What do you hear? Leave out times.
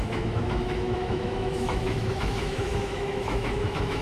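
A Kintetsu limited express, a 12200 series Snack Car set coupled to a 22000 series ACE set, runs along the platform. Its wheels click over the rail joints over a steady, slightly rising motor whine.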